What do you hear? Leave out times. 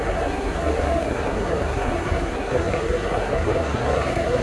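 Steady hum and rumble of a car heard from inside its cabin, with no sudden sounds.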